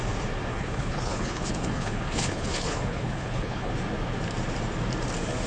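Steady low rumble of a Kobe City Subway Seishin-Yamate Line train heard from inside the car.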